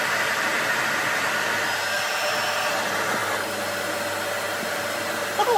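A handheld hair dryer running steadily, blowing air into a plastic bag held around an inflatable toy's valve to pump it up. It drops a little in level a little past halfway.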